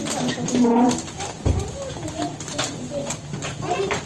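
Children's voices chattering in a classroom, one voice loud about a second in, with a low thump and small clicks.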